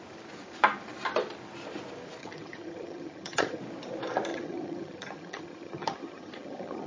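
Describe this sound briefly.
Irregular clicks and light taps as screws are started by hand through a wooden coat rack into plastic wall anchors, the top two screws being caught before tightening.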